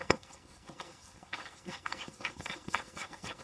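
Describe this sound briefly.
A rag in gloved hands rubbing and wiping the painted housing of a tractor's transmission.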